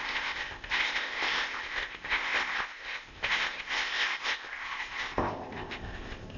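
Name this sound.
plastic wrap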